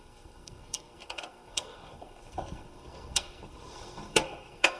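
Irregular sharp clicks and taps of wires and metal parts being handled and fastened inside a steel electrical junction box, the loudest a little over four seconds in.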